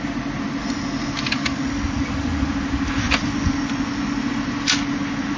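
Pioneer PL-X300 automatic mini turntable's mechanism running with a steady hum, a few light ticks, then two sharp clicks about a second apart near the end.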